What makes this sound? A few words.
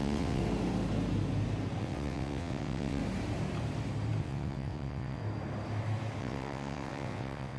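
vehicle engine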